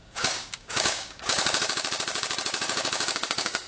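Electric G3 SAS airsoft rifle (EG706, metal gearbox) firing on full auto: a few short bursts, then a long burst of about two seconds, and another burst starting near the end.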